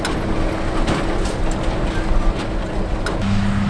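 Tractor and Krone Big Pack 1270 XC square baler working in hay: a steady engine drone with scattered sharp clicks and knocks from the baler. About three seconds in, the engine note shifts to a steadier, lower hum.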